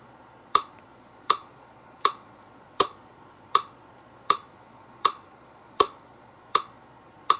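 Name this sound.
ticking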